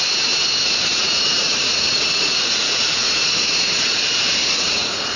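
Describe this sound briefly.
F-35B's jet engine running with a steady whine.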